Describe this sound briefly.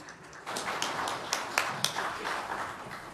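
Congregation applauding after a solo.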